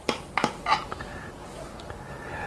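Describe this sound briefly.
Kitchen knife cutting through a soft cake in a baking dish.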